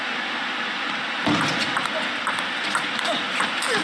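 A table tennis ball clicking against the rackets and the table in a quick rally, starting about one and a half seconds in, over steady background noise in the hall.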